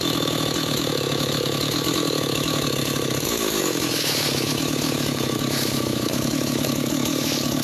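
Husqvarna two-stroke chainsaw running steadily at idle, not yet cutting, its engine note dipping and recovering briefly about three and a half seconds in.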